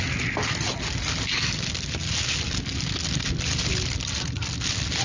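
Thin disposable plastic gloves crinkling as hands handle and trim the stems off small bitter eggplants (Thai eggplants), with scattered small clicks and snaps throughout.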